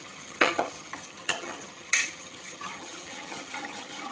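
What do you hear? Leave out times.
Schezwan sauce and vegetables sizzling in a non-stick wok while a steel spatula stirs them, over a steady hiss. Four sharp knocks of the spatula against the pan come at irregular moments.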